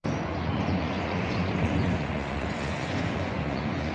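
Steady low rumbling outdoor background noise with no distinct tone, setting in abruptly about a quarter second in.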